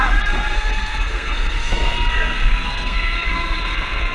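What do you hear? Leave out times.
Zipline trolley pulleys rolling along the steel cable as a rider goes down the line: a whine that rises in pitch as the rider picks up speed, holds for a while.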